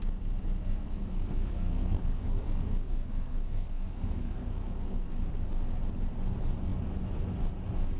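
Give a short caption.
Cessna 172SP's Lycoming IO-360 four-cylinder engine and propeller running at low power after touchdown, heard inside the cabin as a steady low drone.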